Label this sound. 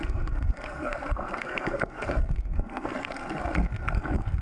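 water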